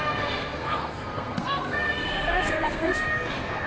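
Raised voices calling out across an open rugby pitch over steady outdoor crowd ambience, with one short thud about one and a half seconds in.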